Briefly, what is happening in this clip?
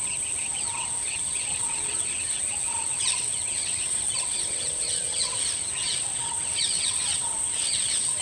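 Dense chorus of small birds chirping and twittering, with occasional lower calls, over a steady high-pitched hum.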